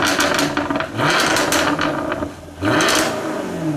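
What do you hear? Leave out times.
Jaguar F-Type R Coupe's supercharged 5.0-litre V8 on its stock exhaust, idling high just after starting.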